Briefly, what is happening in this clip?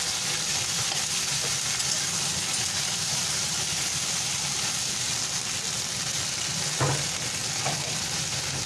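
Chopped okra sizzling as it fries in a steel pan, a steady hiss.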